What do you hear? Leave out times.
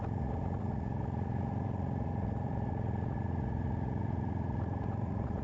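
Yamaha V-Star 650's air-cooled V-twin running through Vance & Hines Longshot exhaust pipes, holding a steady note at cruising speed.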